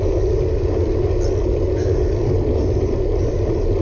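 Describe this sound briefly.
Steady wind rumble buffeting a handlebar-mounted action camera's microphone, mixed with road-bike tyre noise on asphalt, while riding at a steady pace of about 12–14 mph.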